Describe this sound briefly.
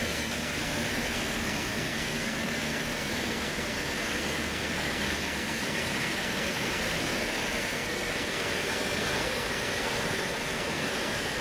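Steam locomotives hissing steam.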